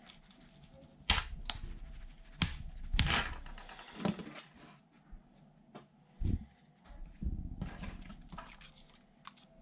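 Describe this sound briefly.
Clicks, taps and knocks of wood-PLA 3D-printed meeples and their printed raft being handled and pried on a glass build plate, over a faint steady hum.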